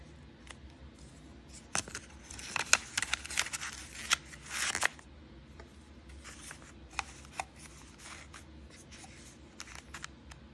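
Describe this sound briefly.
Cardboard gift box and its packaging handled close to the microphone.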